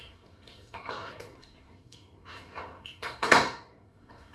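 Spoons clinking and scraping against bowls and plates in a short run of irregular clatters, as garri is spooned up and fish is picked apart; the loudest clatter comes about three and a half seconds in.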